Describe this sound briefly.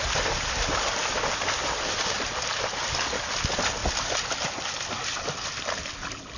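Water splashing and sloshing as a horse and several dogs wade and run through a shallow pond.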